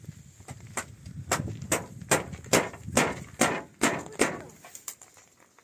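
Hammer striking nails into wooden roof planks: a steady run of about nine sharp blows, roughly two and a half a second, with low knocking of the boards underneath.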